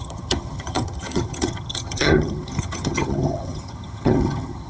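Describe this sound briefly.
Keys jangling and small metallic clicks as the trunk of a 1967 Camaro RS is unlocked.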